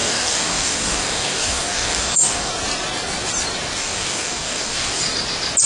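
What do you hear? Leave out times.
Birdsong ambience.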